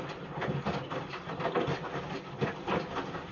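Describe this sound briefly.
Samsung WW75TA046TE front-loading washing machine drum turning during a quick wash, wet laundry tumbling and thudding irregularly over a steady motor hum. The drum is speeding up, the clothes starting to cling to it.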